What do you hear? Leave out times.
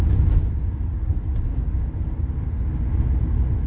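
Car running on the road, heard from inside the cabin.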